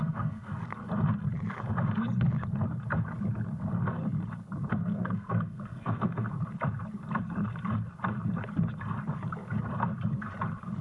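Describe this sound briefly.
Wind rushing over the deck-mounted microphone and water hissing along the hull of a Fulcrum Rocket sailing dinghy under spinnaker. A steady rushing noise that flutters constantly, with no single event standing out.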